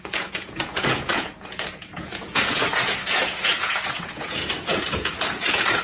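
Crinkling and rustling of a food pouch being handled and torn open: a rapid, uneven run of small crackles that gets busier about two and a half seconds in.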